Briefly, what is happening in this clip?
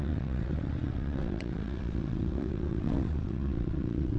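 Dirt bike engine running hard under throttle, its pitch rising and falling as the rider works the throttle.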